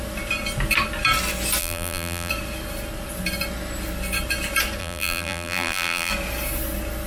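Light clinks and rustles of wires being handled, pulled and laid across an aluminium bed plate inside a metal printer frame, a few scattered taps over a faint steady hum.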